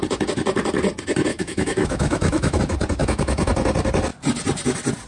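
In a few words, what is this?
saw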